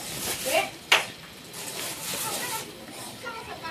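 Two sharp clicks about a second apart as a small steel carving knife blade is handled at a bench grinder, under faint, low speech.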